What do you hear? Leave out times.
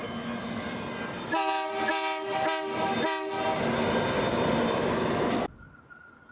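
Diesel freight locomotive horns.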